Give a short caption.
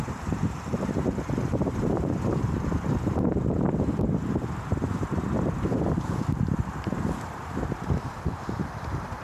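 Wind buffeting the microphone.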